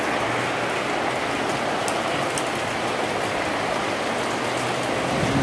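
Steady rain falling, an even hiss with a few faint drop ticks, and a low rumble building near the end.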